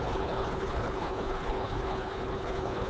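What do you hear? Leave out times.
Ural Retro sidecar motorcycle's flat-twin engine running steadily at cruising speed. Heavy wind and tyre noise from the road lie over it.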